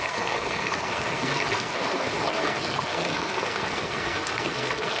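Shallow stream flowing over flat rock slabs: a steady, even sound of running water.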